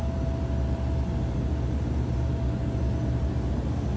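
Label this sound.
turboprop airplane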